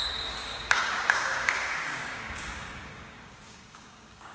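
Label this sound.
table tennis ball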